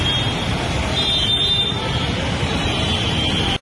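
Steady, loud rumbling din of road traffic, with no voices, cut off abruptly near the end.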